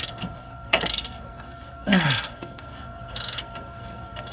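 Ratchet wrench clicking in short spells as it backs out a rusty-threaded 13 mm radiator support bracket bolt that turns stiffly. A short sound falling in pitch about two seconds in is the loudest moment.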